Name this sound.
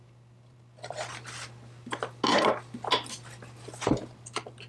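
metal parts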